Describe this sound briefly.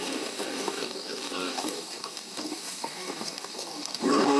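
Black pigs calling with long, drawn-out squeals, hungry for their feed.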